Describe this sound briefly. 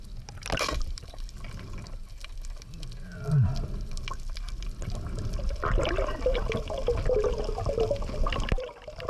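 Water bubbling and sloshing as heard underwater by a diving camera.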